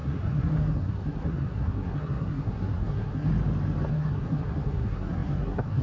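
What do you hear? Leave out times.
Lifted pickup truck's engine running as it drives.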